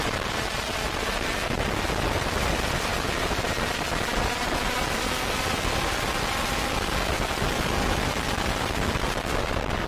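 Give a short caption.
Racing kart's two-stroke engine heard onboard at speed, its pitch gliding up as it accelerates and dropping as the driver backs off for corners, a few times over, with a dense rapid rattle of exhaust pulses and wind rush on the microphone.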